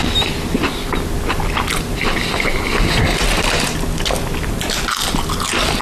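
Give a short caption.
Close-up chewing of battered, deep-fried mussels: crisp crunching bites of the fried batter in clusters, with quieter chewing between.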